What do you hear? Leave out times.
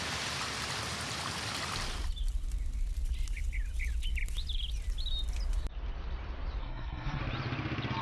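Steady rain falling on wet ground, with a low hum underneath.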